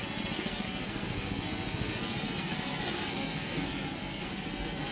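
An engine or motor running steadily with a fast low pulsing, and a single dull bump near the end.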